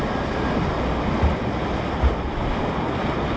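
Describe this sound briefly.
Whitewater of a class III+ river rapid rushing loudly and steadily around a kayak, heard close from a camera on the boat, with wind buffeting the microphone and a few brief louder splashes.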